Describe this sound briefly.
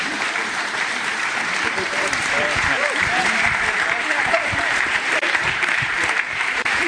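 Large audience applauding, steady and sustained.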